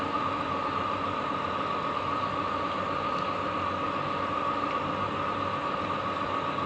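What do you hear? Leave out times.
A steady mechanical hum with a constant high whine in it, unchanging throughout, like a running motor.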